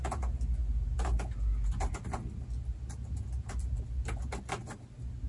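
Typing on a Dell laptop keyboard: scattered, irregular keystroke clicks over a low steady hum.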